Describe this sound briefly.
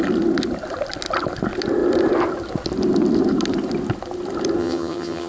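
Underwater sound picked up by a submerged waterproof compact camera.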